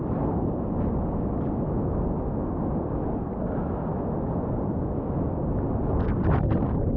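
Loud, steady rush of water and wind on the microphone of a board-mounted action camera as a soft-top surfboard moves through whitewater. About six and a half seconds in, the camera goes under the water: a burst of crackling bubbles, and the rush turns duller.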